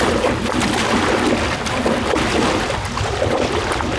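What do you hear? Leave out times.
Water running and lapping, with many small irregular splashes over a steady wash.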